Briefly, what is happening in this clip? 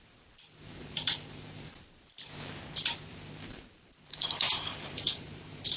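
Scattered computer keyboard key taps and mouse clicks with silent gaps between them.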